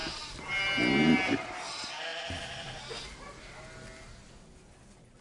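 Sheep bleating: one loud bleat about a second in and a fainter one around three to four seconds, the sound fading out toward the end.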